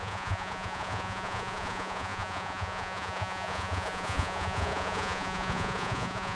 Sound effects > Vehicles
A stereo recording of a busy suburban highway in Northern Virginia - Rt. 66 at rush hour. The mics were about 50m away, though I'd like to get closer. I always found the noise of this highway enchanting.